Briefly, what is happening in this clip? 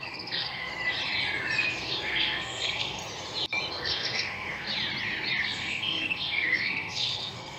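Woodland birdsong.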